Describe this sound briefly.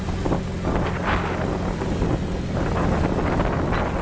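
Old forklift's engine running steadily while it is driven.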